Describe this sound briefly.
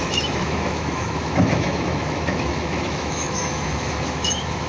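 Volvo EC480 excavator's diesel engine and hydraulics running steadily under load while the bucket levers a large marble block.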